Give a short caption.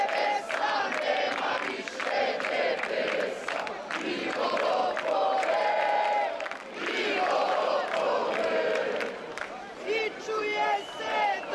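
Large crowd of marchers, many voices shouting and chanting at once, loud and continuous with a few brief dips.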